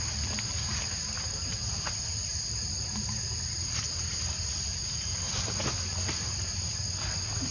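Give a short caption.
Steady chorus of insects: two unbroken high-pitched buzzing tones over a low background rumble, with a few faint clicks and rustles scattered through.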